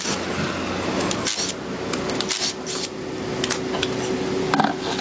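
Cordless impact wrench spinning a car's wheel lug nuts off, with sharp metal clicks and knocks as the nuts come loose and the wheel is pulled free.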